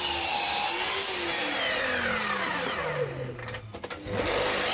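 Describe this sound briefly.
Sliding mitre saw with a fine-tooth blade chopping plywood strips into short packers, three cuts in a row. Each time the motor runs up, the blade goes through the ply, and a falling whine follows as it winds down. There is a brief lull between cuts.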